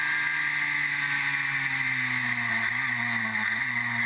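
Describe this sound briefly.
Formula BMW single-seater's 1.2-litre BMW motorcycle four-cylinder engine running hard on track, heard from the cockpit.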